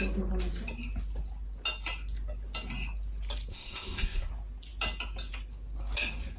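Metal spoon clinking and scraping against a plate as rice is eaten, a scattered light click about once a second.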